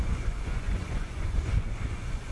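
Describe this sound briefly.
Wind buffeting the microphone over the rush of water past a moving catamaran's hull, a steady loud rumble that rises and falls without a break.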